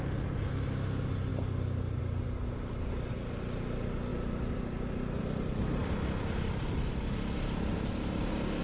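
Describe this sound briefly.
Bajaj Pulsar NS200's single-cylinder engine running while the motorcycle is ridden, its note shifting up and down over a steady rush of noise.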